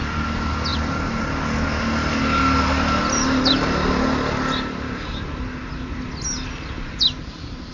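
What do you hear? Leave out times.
Vehicles passing over a steady low engine hum.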